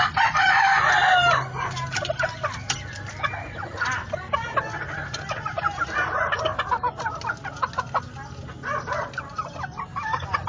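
Polish Frizzle chickens: a rooster crows once, loudly, for about a second and a half at the start, then the birds keep up short, scattered clucking calls.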